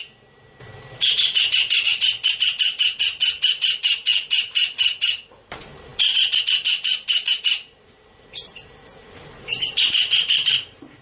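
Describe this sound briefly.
Kingfisher call played as a bird-luring recording.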